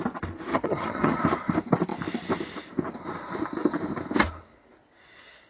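Plastic fuel cap being unscrewed on a Coleman Powermate portable generator: a run of small scraping clicks as it turns, ending in one louder click a little before the end as it comes off.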